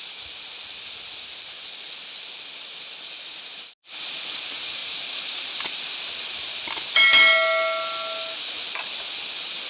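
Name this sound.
waterfall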